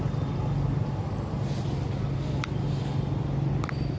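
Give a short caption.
A steady low hum, like a distant motor.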